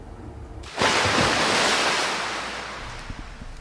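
A wave crashing about a second in, then its wash fading away gradually.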